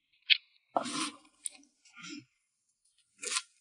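A person chewing a mouthful of food close to the microphone: about five short, separate chewing and mouth sounds, some crunchy, with quiet gaps between them.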